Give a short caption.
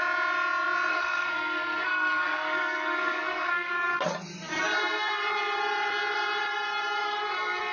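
Several kombu, the curved brass horns of a Kerala temple percussion ensemble, are blown together in long held notes.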